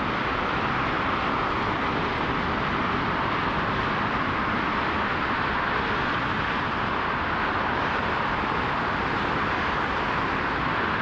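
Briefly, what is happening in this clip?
Jet aircraft engine noise, steady throughout.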